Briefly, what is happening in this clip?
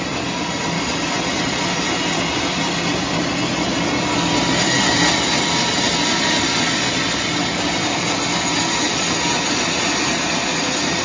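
Homemade circular-saw sawmill running.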